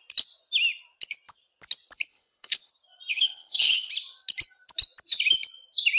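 Oriental magpie-robin (kacer) singing hard in an agitated, fighting mood. It is a fast, near-unbroken string of short, high whistled phrases, sliding notes and harsh chirps, several a second.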